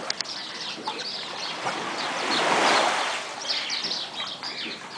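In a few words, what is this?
waves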